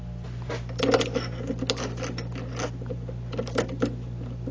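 Short metallic clicks and knocks of brass hex stock being set into a mini lathe's three-jaw chuck and the jaws being closed on it by hand, over a steady low hum.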